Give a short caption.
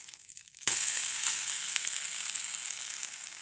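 Chakuli pitha (rice-batter crepe) sizzling on a hot pan.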